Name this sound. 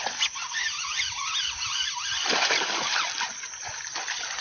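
fish splashing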